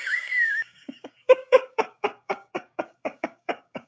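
A person laughing: a short high-pitched squeal, then a run of about a dozen short, evenly spaced bursts of laughter, about four a second.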